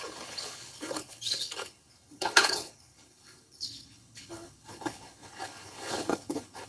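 Wet cement mortar being spread and pressed into a sheet-metal mold by trowel and hand, with scattered scrapes and knocks, the loudest about two and a half seconds in and several more close together near the end.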